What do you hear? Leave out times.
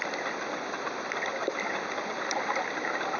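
Underwater ambience on a shallow coral reef: a steady crackling hiss.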